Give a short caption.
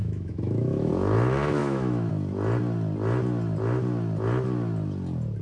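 Yamaha MT-15's 155 cc single-cylinder engine revved through an aftermarket carbon-fibre slip-on silencer held onto the header pipe by hand for a sound test.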